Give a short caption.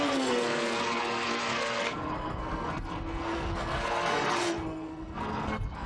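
BMW M1's 3.5-litre straight-six running hard at speed, its sound swelling as the car comes closer.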